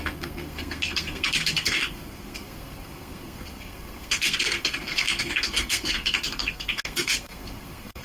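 Computer keyboard typing in quick runs of keystrokes, with a pause of about two seconds in the middle.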